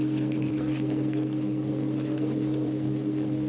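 Pencil scratching on paper in faint, quick, irregular strokes as clouds are sketched, over a steady low hum.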